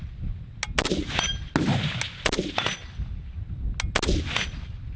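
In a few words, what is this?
rifle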